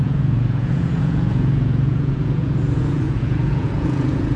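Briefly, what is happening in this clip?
A steady, low, engine-like hum over an even background noise.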